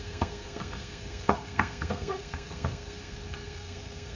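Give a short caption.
Minced meat, diced zucchini and chopped tomato sizzling steadily in a non-stick frying pan while a wooden spatula stirs them.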